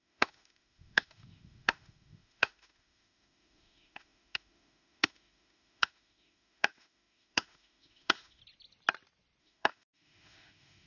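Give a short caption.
Large machete-like knife chopping pork leg on a round wooden chopping block.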